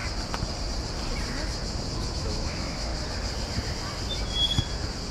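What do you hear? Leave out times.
Summer outdoor ambience.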